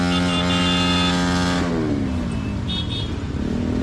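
Motorcycle engine held at steady high revs, then revs dropping away about two seconds in. Steady wind and road noise run underneath.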